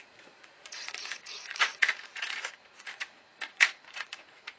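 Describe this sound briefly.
Hands handling a phone and plastic phone cases on a desk.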